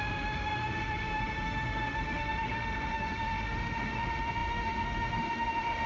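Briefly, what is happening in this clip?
CRH high-speed electric train moving through a station.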